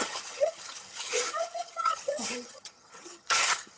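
Footsteps crunching through dry fallen leaves on a forest floor, a few scattered steps with one louder crunch about three and a half seconds in, under faint voices.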